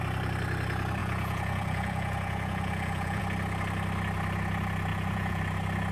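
Massey Ferguson GC1710 sub-compact tractor's diesel engine running steadily.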